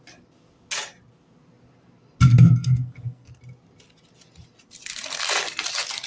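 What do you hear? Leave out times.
Aluminium foil crinkling and tearing as it is peeled off balls by hand, in three long bouts. Each bout opens with a soft knock.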